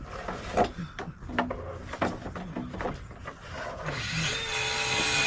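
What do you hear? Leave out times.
Scattered wooden knocks and taps.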